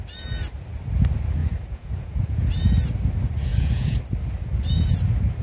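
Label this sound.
bird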